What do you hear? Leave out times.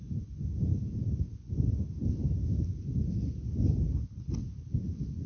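Wind buffeting an outdoor microphone: a low rumble that swells and fades in uneven gusts.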